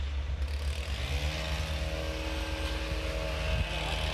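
Diesel locomotive engine winding up in pitch about a second in, then holding a steady note under power as the locomotive convoy approaches, over a constant low rumble.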